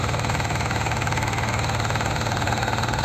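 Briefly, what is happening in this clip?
Motor Sich walk-behind tractor engine running steadily while the machine pulls a steel frame harrow through ploughed soil.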